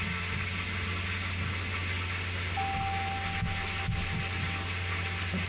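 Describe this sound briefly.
A quiet, steady low hum of background noise, which the speaker puts down to a lamb being cooked.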